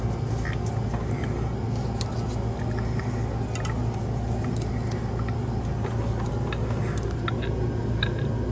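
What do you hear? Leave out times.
Light scraping and clicking of a Delta faucet's metal screw cap being turned by hand onto the threaded faucet body.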